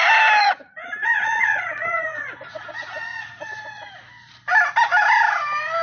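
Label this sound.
rooster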